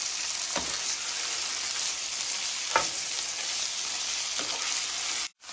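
Chicken pieces in red curry paste sizzling in a frying pan while a metal spoon stirs them, with three sharp clicks of the spoon against the pan. The sound cuts out for a moment near the end.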